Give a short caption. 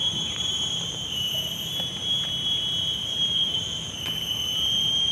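Insects in undergrowth keeping up a steady, high-pitched drone that wavers slightly in strength.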